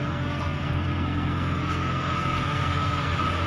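Steady low drone of an idling engine, with a constant high whine above it.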